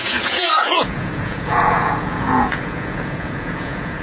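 A loud burst of voice, then, after a cut, the steady low rumble of a moving car's cabin with faint voices and a single click.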